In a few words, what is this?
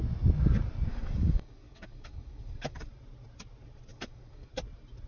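camera handling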